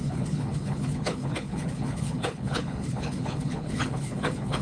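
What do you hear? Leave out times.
A 1950 power hammer pounding a glowing steel billet in a rapid, steady run of blows, forging a sledgehammer head, with a steady low machine hum underneath.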